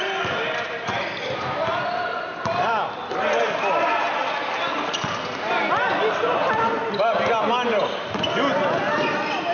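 A basketball being dribbled on a hardwood gym floor during play, with sneakers squeaking on the court and voices calling out.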